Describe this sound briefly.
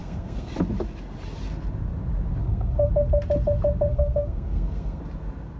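Low rumble inside a Hyundai Ioniq electric car creeping over a paved filling-station forecourt.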